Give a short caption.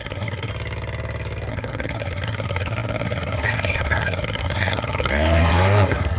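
Side-by-side UTV engine running at high revs as it plows through a mud pit, its pitch dipping and recovering under load. After a sudden cut, a side-by-side bogged down in the mud runs low, and its engine is revved in a few short bursts.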